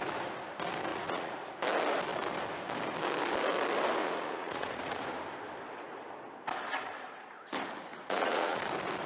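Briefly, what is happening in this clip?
Fireworks display going off in a dense, continuous barrage: sharp bangs one after another, each trailing off, with a few brief lulls between salvos.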